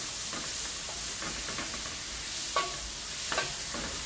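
Minced garlic and onion sizzling in oil in a large aluminium pot, stirred with a wooden spatula that scrapes and knocks against the pot; the loudest knock comes about three seconds in.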